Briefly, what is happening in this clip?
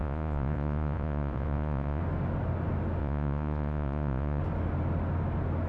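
Steady cabin noise inside a Boeing 737-800 airliner: an even rush of engine and airflow noise over a strong low hum, unchanging throughout.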